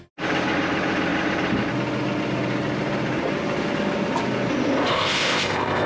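Tractor engine running steadily, driving a PTO-shaft pump that churns the crusted sewage in a septic tank. A brief burst of rushing noise a little after four and a half seconds in.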